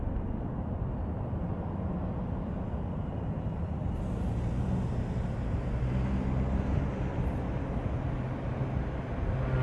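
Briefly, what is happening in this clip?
Distant city traffic, a steady low rumble.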